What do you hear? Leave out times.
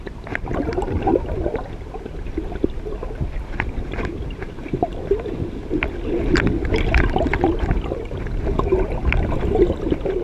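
Muffled underwater sound from a snorkeler's camera: water gurgling and sloshing.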